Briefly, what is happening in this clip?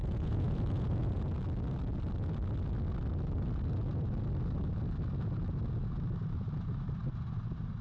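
NASA Space Launch System rocket at liftoff.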